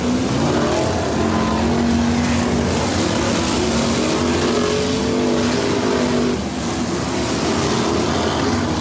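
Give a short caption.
Winged sprint cars' V8 engines running laps on a dirt oval. Several engine notes rise and fall in pitch as the cars accelerate off the turns and pass.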